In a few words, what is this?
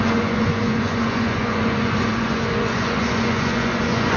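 excavator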